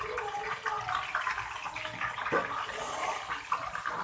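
Pork and chilies simmering in coconut-milk sauce in a pan, bubbling and sizzling steadily as the sauce reduces.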